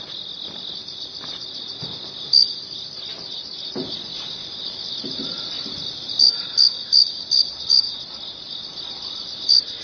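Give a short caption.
Crickets chirping.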